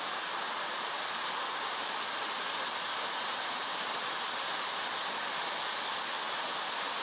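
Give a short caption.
Waterfall: water falling and cascading over rocks in a steady rush.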